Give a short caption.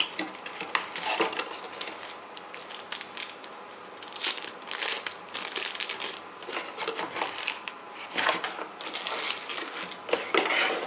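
Cardboard box flaps, paper leaflets and plastic packaging being handled.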